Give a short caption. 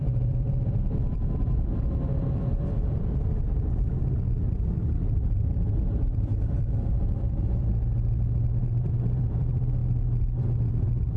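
Car engine and road noise heard from inside the cabin while driving a winding tarmac road, the engine note rising and falling several times as the car speeds up and slows.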